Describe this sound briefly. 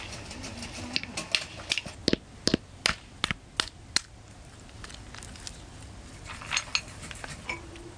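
Sharp knocks of walnuts being cracked with a hammer on a wooden stump.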